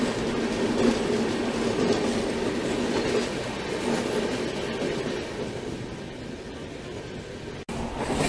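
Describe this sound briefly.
Passenger train running on rails while another train's coaches pass close alongside on the next track: steady rumble and wheel clatter with a steady hum underneath.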